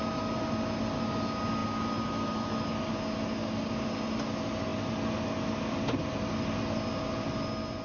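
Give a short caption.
De Havilland Otter floatplane's engine and propeller running steadily at low power while it taxis on the water, with a thin whine that slowly drops in pitch.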